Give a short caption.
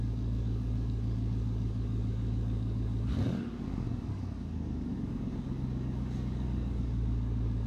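2001 Chevy Tahoe's V8 cold-starting inside a garage, heard through a custom single exhaust with a Magnaflow glasspack muffler.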